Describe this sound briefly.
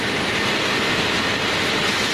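Industrial production machinery with rollers running steadily: a loud, even mechanical noise with a faint high whine held throughout.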